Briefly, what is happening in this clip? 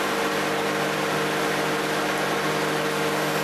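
Daewoo microwave oven running.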